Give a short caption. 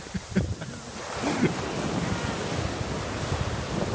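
Small waves breaking and washing up onto a sandy beach, with wind buffeting the microphone.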